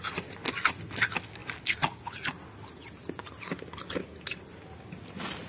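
Soft, dry freezer frost crunching in a run of irregular crisp crunches. There is a sharper click a little after halfway, and only faint crunches near the end.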